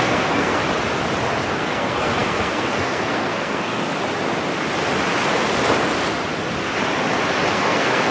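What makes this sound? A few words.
ocean waves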